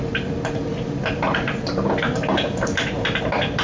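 Chlorine and acetylene (ethyne) reacting underwater in a glass cylinder: gas bubbles flashing off with irregular sharp pops and clicks, several a second, over a steady hum.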